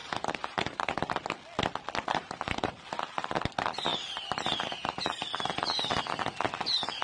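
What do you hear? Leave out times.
Fireworks going off in a dense barrage: rapid crackling and popping of bursting aerial shells and firecrackers.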